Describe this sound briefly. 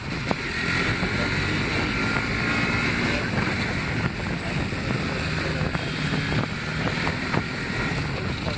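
Motorcycle ride through city traffic: steady engine, road and wind noise from the moving bike.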